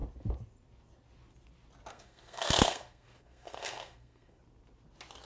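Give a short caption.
Rustling and light knocks of bags and belongings being handled in a small room.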